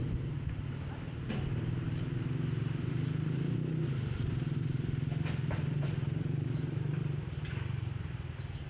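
Electric hair clipper running with a steady low buzz, louder through the middle, with a few light sharp clicks.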